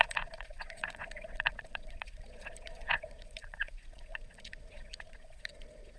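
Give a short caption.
Underwater ambience recorded with the camera submerged: a muffled wash of moving water with many scattered sharp clicks and crackles.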